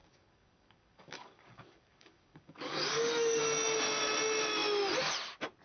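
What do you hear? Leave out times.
Corded electric drill boring into a wooden board.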